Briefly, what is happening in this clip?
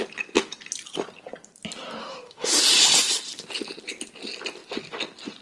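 Close-miked eating of thick-sauced instant noodles: rapid wet chewing and smacking clicks throughout.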